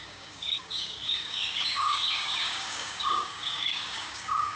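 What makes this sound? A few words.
bird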